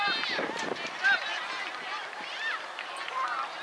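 High-pitched voices of young players and spectators shouting and calling out across a soccer field. Several voices overlap, in short cries that keep rising and falling.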